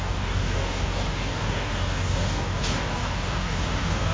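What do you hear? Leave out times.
Semi-truck diesel engines running at low revs with a steady low rumble.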